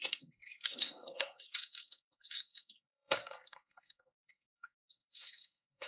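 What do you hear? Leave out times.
Close-miked crisp crunching and crackling from food being handled and eaten, in scattered bursts with a few sharp clicks.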